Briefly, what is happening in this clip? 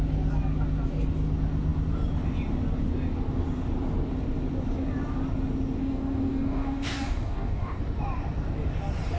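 A bus's diesel engine and drivetrain, heard from inside the passenger saloon as the bus drives along, with a steady drone and a low rumble that swells and fades.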